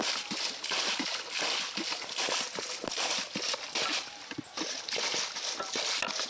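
Muddy pond water splashing and sloshing in a rapid, irregular series as a plastic bucket scoops it up and flings it out, bailing a shallow pond.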